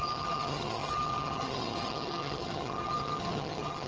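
Garbage truck's reversing alarm sounding three half-second beeps at one high pitch, over the steady low running of the truck's engine as it backs up.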